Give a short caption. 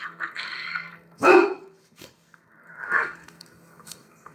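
A dog barking.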